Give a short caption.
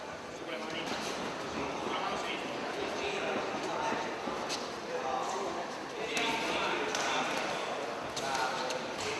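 Voices of people calling out around a boxing ring, with several sharp thuds of the bout.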